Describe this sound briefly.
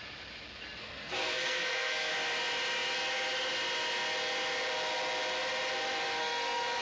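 Autorack freight cars rolling slowly past on the rails.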